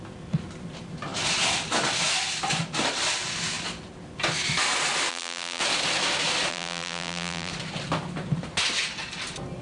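Loose candy pouring out of a bulk candy dispenser, a rushing rattle with scattered clicks. It starts about a second in, breaks off briefly near the middle, and stops about a second before the end.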